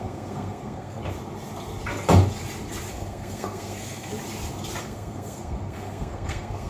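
Kitchen work at the sink and counter with a metal pot: one dull thud about two seconds in and a few light knocks, over a steady background hum.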